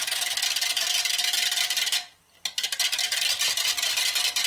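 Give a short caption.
Small wire whisk beating yogurt and water together in a plastic measuring jug: a fast, loud clatter of wire against the plastic.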